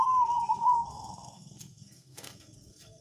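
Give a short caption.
Perkutut (zebra dove) cooing.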